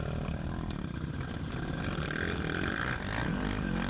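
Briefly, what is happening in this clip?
Dirt bike engine heard from the rider's helmet, revving up and dropping back again and again as it accelerates and changes gear along a trail.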